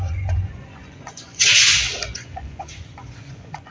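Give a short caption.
Small clicks and scrapes of a connector being fitted to a metal satellite multiswitch.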